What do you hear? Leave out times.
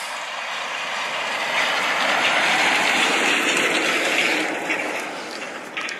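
Tanker truck passing along a dirt road.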